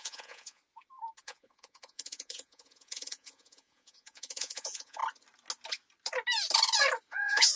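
Plastic modular circuit breakers clicking and knocking as they are handled and fitted onto a DIN rail. About six and a half seconds in comes the loudest part: a short run of high-pitched squealing and laughter.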